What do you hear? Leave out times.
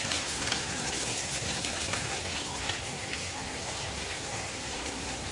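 Steady hiss and patter of falling water droplets on plants and soil, full of fine crackling ticks.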